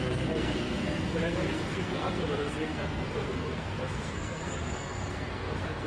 Prinzenallee, Berlin - in front of OKK (Organ of Critical Arts), traffic, passers-by.
[I used the Hi-MD-recorder Sony MZ-NH900 with external microphone Beyerdynamic MCE 82]